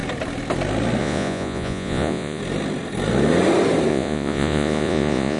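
JCB 3DX Super backhoe loader's diesel engine running under hydraulic load as the front loader bucket is raised. The revs climb sharply about two and a half seconds in, then settle at a louder, busier pitch.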